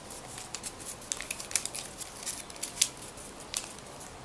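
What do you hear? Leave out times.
Scissors cutting paper in a run of short, irregular snips, with the rustle of the sheet being handled.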